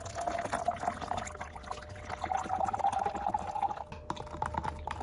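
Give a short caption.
Water poured steadily from a jug into a tall plastic cup.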